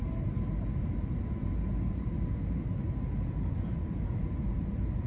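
Airbus A320 cabin noise heard from a window seat in flight: a steady roar of engines and airflow, heaviest in the low end, with a faint steady whine above it.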